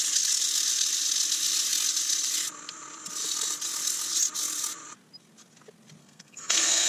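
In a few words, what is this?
power sander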